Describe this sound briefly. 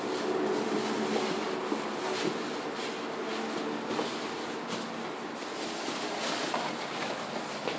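Plastic wrapping and cardboard rustling as a boxed LED TV is handled inside its carton, over a steady hum.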